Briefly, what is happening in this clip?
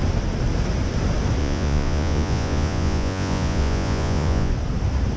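Heavy surf breaking and washing over coastal rocks, a dense, continuous rush of water, with strong wind buffeting the microphone.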